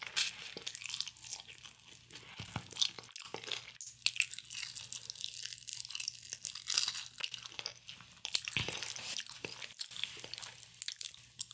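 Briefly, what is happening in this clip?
Crunching and chewing of crispy honey-glazed fried chicken (Kyochon Honey Combo), many sharp crackles as the coated skin is bitten and chewed.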